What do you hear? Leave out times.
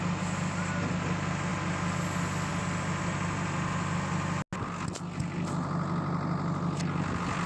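Diesel engine of a JCB backhoe loader running steadily, heard from inside its cab as a constant low hum.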